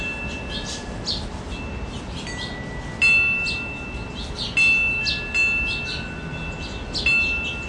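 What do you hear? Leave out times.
Wind chimes ringing in the breeze, many overlapping bell-like tones that strike and fade at random, with short bird chirps among them.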